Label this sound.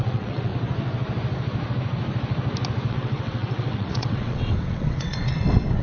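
floodwater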